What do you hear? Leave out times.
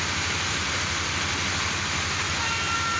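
Diesel train's engine running with a steady low throb under a constant rushing noise, heard from the carriage door.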